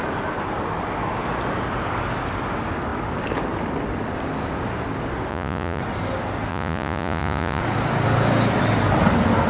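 City street traffic: a steady rumble of passing cars, growing louder about seven and a half seconds in.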